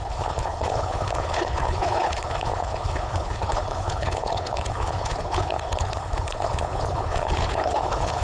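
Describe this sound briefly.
Mountain bike ridden fast downhill over dirt and gravel, heard from a camera on the bike or rider: tyres crunching and the bike rattling over stones and roots with constant small knocks, under a steady low rumble of wind on the microphone.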